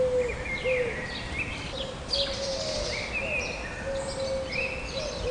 Nova Gorica, Slovenija, Ledinski Park - Pričja Budnica